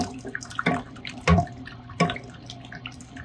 This audio is of a large mixer being used in a bakery. This is the sound of butter and oil being mixed together.
Georgia, United States of America